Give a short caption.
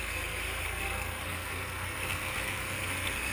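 Go-kart engines running at racing speed, heard on board one kart, their pitch rising and falling through the corners, with the engines of two karts just ahead close by.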